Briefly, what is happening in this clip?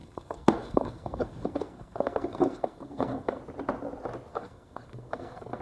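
Light clicks, taps and rustling of hands handling wiring against the plastic bodywork of an ATV, scattered and irregular.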